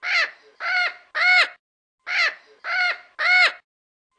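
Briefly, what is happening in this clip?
Crow cawing in groups of four, each caw louder than the one before and the fourth the loudest.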